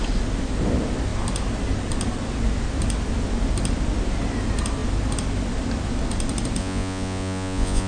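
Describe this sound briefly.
Computer mouse clicking now and then, single clicks and quick pairs, over a steady low hum of room noise.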